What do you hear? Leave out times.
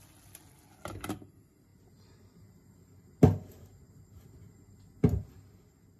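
A metal spoon clinking and scraping against a stainless steel pot while stirring a stew.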